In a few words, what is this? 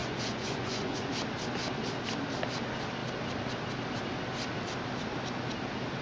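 rubbing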